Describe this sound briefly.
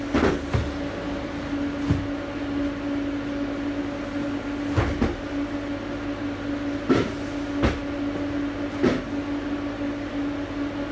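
A steady machine hum at one constant pitch.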